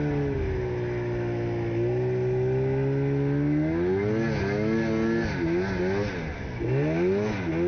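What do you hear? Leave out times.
Snowmobile engine running under constantly changing throttle, its pitch rising and falling as the sled is ridden through snow.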